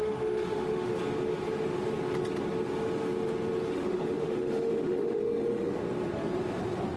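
Airliner's jet engines heard from inside the cabin as the takeoff begins: a steady rushing noise with a constant droning whine.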